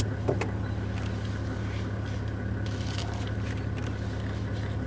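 Vehicle engine running steadily with a low hum, with two sharp clicks within the first second.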